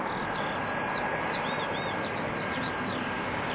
Airplain landing
The recording was made on 30. 05. 2022. in Budapest, Liszt Ferenc International Airport. Not the best quality but usable.